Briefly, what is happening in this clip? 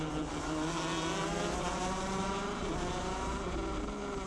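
The 125cc two-stroke single-cylinder engine of a shifter kart at race pace, heard on board. Its pitch drops and climbs again over and over as the kart slows into corners and accelerates out.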